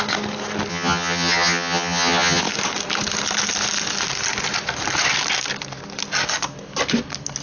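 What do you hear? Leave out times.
Packaging of chocolate-covered biscuits being opened: crinkling and tearing of the wrapper and box, and handling of the clear plastic tray.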